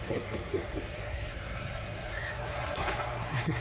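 Electric hair clippers running with a steady buzz during a haircut, with faint voices in the background.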